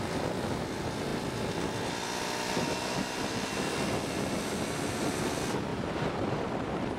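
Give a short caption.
Small two-stroke moped engine running under way, heard from on board, its pitch rising and falling with the throttle several times. Wind rushes over the microphone.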